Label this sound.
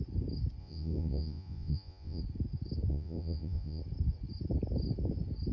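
cricket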